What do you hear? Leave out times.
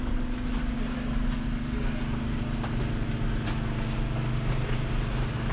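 New Holland T7.315's 6.7-litre six-cylinder diesel engine running steadily, heard from inside the tractor cab as an even low hum.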